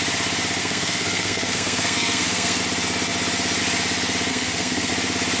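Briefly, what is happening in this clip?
Large log bandsaw mill running steadily, its drive giving a constant machine hum.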